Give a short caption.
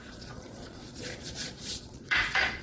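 Gloved hands rubbing salt over a raw whole chicken on a ceramic platter, a soft handling sound broken by a few sharp clinks of dishware.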